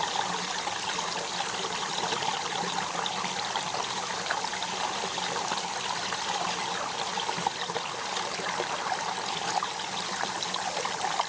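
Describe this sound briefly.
Shallow water running steadily over a sandy streambed, an even trickling rush with no breaks.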